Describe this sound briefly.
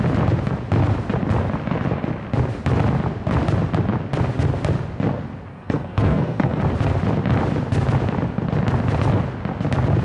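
Aerial fireworks shells bursting.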